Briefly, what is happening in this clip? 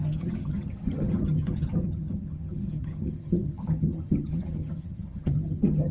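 Water sloshing and slapping against a small aluminium boat's hull, with irregular knocks over a steady low rumble of wind.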